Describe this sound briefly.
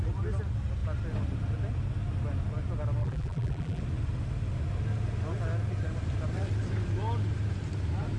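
Can-Am side-by-side UTV's engine running as it drives off, a steady low rumble.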